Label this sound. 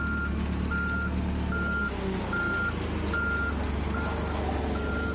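forklift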